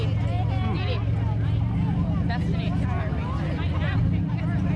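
Demolition derby car engines idling, a steady low rumble, while several people chat nearby.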